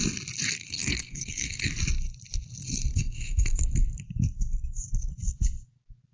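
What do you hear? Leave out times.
A rose being handled right at the ears of a binaural dummy-head microphone.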